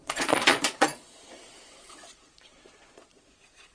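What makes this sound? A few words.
cables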